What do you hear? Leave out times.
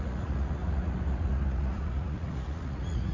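Steady road traffic noise, a low rumble with a hiss over it.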